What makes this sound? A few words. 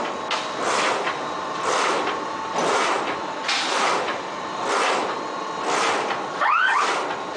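die-cutting machine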